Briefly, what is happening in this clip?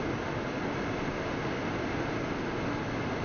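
Steady, even noise of a Hanshin 5500 series electric train as heard from the cab: a constant rush with a faint hum and no rail-joint clicks.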